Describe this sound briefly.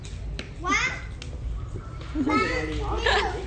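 Young children's voices calling out and chattering during play, in several short high-pitched calls with pauses between them.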